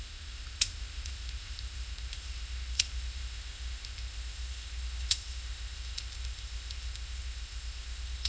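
Keys of a Texas Instruments TI-30XS MultiView calculator clicking at an irregular pace as a long formula is typed in, three presses louder than the rest, over a steady low electrical hum.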